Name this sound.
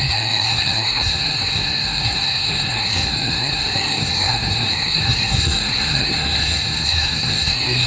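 insects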